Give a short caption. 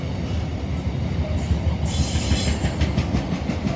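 Container wagons of a freight train rolling past.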